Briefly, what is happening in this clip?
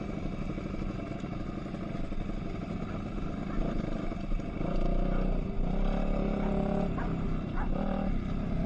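A few sharp knocks.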